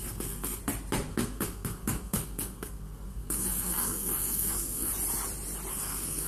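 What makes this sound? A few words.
marker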